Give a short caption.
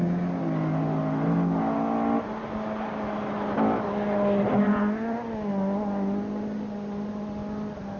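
1973 rally cars' engines running hard at high revs.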